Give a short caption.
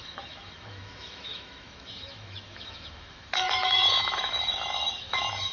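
Outdoor background with birds chirping.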